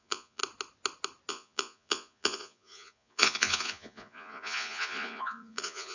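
Quick, even tapping on a ceramic bowl, about four knocks a second for some three seconds, then a longer stretch of bowls rattling and scraping on the table.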